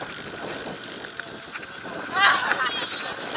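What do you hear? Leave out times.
Road bicycles riding in a group: wind rushing over the microphone and tyres on tarmac.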